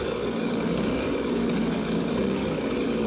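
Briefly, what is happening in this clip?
Several racing kart engines idling together, heard through the onboard camera of a stationary kart, the pitch shifting a little now and then.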